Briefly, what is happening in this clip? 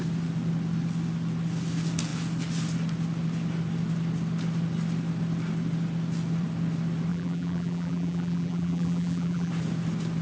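A steady low hum, unchanging throughout, with a few faint clicks and taps over it.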